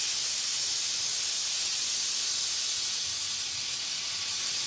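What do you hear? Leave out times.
Steady hissing rush of air and running noise inside a moving train's locomotive cab, with a faint low hum underneath.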